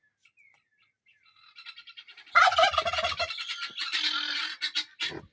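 Domestic turkey gobbling: a rapid rattling call that begins about two seconds in, is loudest just after, and carries on in noisy stretches.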